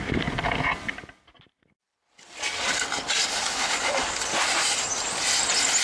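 A few light scuffs and taps of crumbly clay soil being handled by hand, then a cut to about a second of dead silence. After that comes a dense scratchy rattle that grows louder towards the end: powdered charcoal being tipped and shaken from a metal can.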